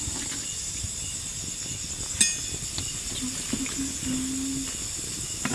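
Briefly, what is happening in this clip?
Steady high-pitched chirring of crickets over the soft sizzle of gaja dough pieces deep-frying in oil in an iron kadai.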